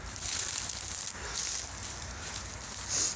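Dry, dead reed stalks and grass rustling and crackling underfoot in irregular bursts, footsteps pushing down through the dry reeds.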